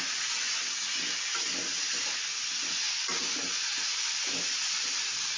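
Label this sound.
frying pan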